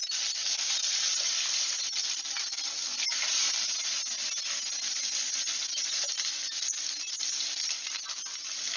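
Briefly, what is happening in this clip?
Mustard, cumin and fenugreek seeds crackling and popping in hot sesame (gingelly) oil in a clay pot.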